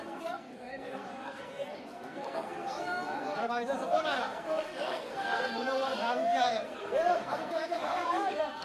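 Chatter of many people talking at once in a large room, overlapping voices with no single clear speaker, busiest in the middle.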